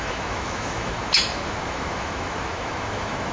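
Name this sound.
woodpecker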